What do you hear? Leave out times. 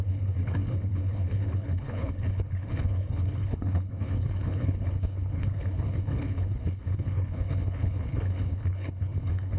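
Loud, steady low rumble of road vibration and tyre noise on wet pavement, picked up through a GoPro camera mounted on a riding bicycle's seat post.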